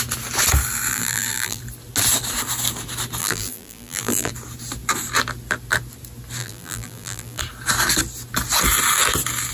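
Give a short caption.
Hand-sewing whip stitches: a needle and doubled thread drawn again and again through the fabric, making faint scratchy scrapes and small clicks, with several longer rasps as the thread is pulled snug.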